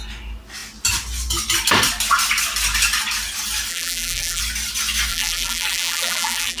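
Egg mixture being beaten briskly in a metal bowl, the utensil clicking rapidly and evenly against the bowl's side, with one louder clink about one and a half seconds in.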